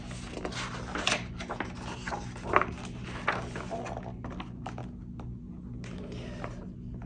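Pages of a hardcover picture book being turned and handled: soft paper rustles and small taps, scattered through the first half and sparser later, over a faint steady hum.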